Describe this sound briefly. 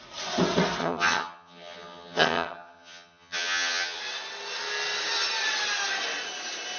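A cordless drill runs in a few short bursts driving screws.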